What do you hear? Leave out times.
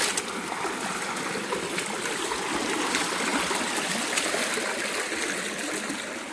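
Shallow creek running over rocks and small cascades, a steady rush of water.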